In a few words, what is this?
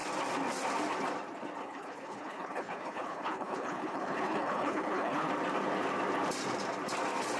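wood processing machine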